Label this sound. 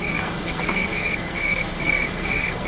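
cricket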